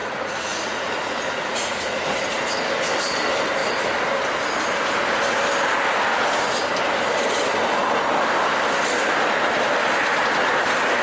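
Amtrak Auto Train autorack cars rolling past on a curve: a steady loud noise of steel wheels on rail, with faint high-pitched wheel squeal.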